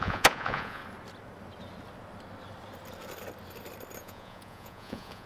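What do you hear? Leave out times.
A steel hammer driving nails into a wooden 2x4 brace on a stud wall frame.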